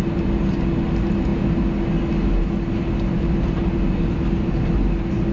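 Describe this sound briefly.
Airbus A320-200 cabin noise while taxiing: the jet engines running at idle thrust, heard from inside the cabin as a steady hum over a low rumble.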